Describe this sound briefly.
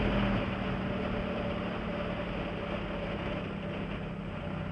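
Yamaha MT-07's parallel-twin engine through a Jeskap GP carbon exhaust, heard on the move with wind noise. It runs steadily.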